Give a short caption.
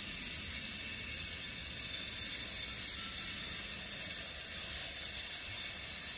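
Freight tank cars and covered hoppers rolling slowly past with a continuous high-pitched squeal of several steady tones over a low rumble. The uploader suspects the train's brakes were left applied and dragging.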